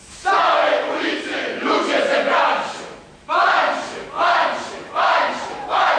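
A group of young voices shouting together in unison, in about six loud bursts that each start sharply and fade away.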